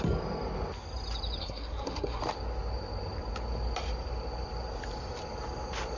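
Crickets chirping in a steady, high, thin trill. A single sharp knock sounds just after the start, and a few faint clicks follow later.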